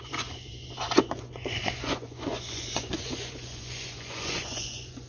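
Fabric rustling and handling noise close to the phone's microphone, with scattered small clicks and scrapes. The sharpest click comes about half a second in.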